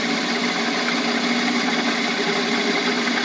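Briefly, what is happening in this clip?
Shop Fox M1018 metal lathe running steadily, its carbide bit on power feed turning a piece of oak, with a constant machine hum made of several steady tones.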